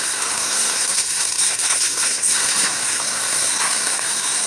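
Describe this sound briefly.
Water from a running garden hose splattering and spraying as a puppy bites and snaps at the stream: a steady hiss broken by irregular crackling splashes.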